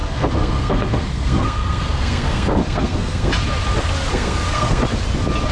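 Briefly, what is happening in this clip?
Wind and engine rumble on the open top deck of a moving sightseeing bus.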